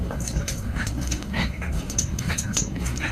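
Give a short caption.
Small dogs play-fighting, with short whimpering and growling calls among many quick clicks and jingles.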